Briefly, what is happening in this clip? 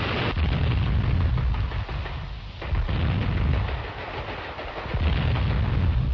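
Battle sound of gunfire and explosions on a 1940s newsreel soundtrack.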